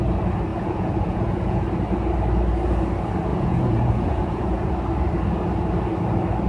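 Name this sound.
rumble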